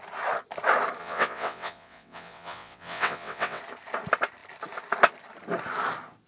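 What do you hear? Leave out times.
Hands rummaging through a tray of small bolts and fixings: crinkly rustling with many sharp clicks of small metal parts knocking together.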